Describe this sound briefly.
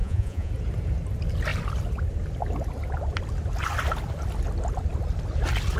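Muddy pond water sloshing and splashing as a person wades in and works his hands in the shallows, three brief splashes standing out over a steady low wind rumble on the microphone.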